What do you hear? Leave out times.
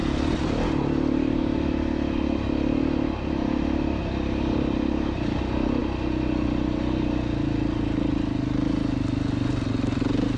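Dirt bike engine running while riding, its pitch going up and down as the throttle is opened and closed.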